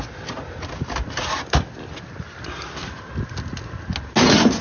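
Light handling of steel roofing pieces: a few faint clicks and one sharp metal tap a little under two seconds in. Near the end a loud rustling rush sets in and keeps going.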